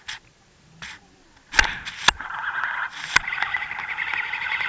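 An underwater camera rig knocks sharply three times as it lifts off the rocky bottom, then a steady rushing whir of water against the housing builds and grows louder as the rig is hauled up through the water.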